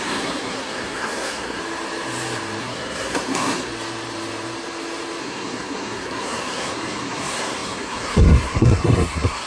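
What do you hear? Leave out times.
Handheld hair dryer blowing steadily, its motor giving a constant whine over the rush of air.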